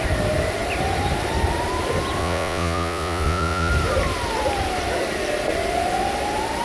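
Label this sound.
siren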